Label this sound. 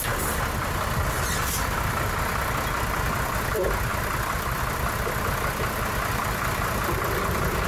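dump truck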